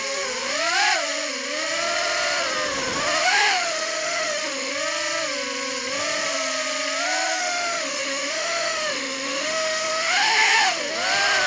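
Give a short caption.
Small FPV quadcopter's electric motors and propellers whining in flight, as heard from its own onboard camera.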